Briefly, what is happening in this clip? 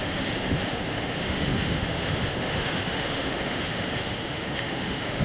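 Strong, gusty wind of a snow squall rushing steadily, buffeting the microphone with uneven low thumps.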